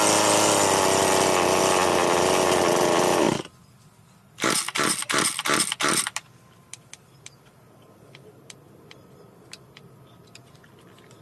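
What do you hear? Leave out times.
Chainsaw cutting into a wooden log.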